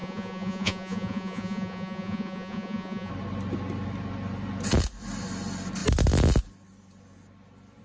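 Steady low hum, then two short crackling bursts of a MIG welder tack-welding a steel patch panel into a car's inner wheel well, about a second apart, the second one longer. The hum stops about six and a half seconds in.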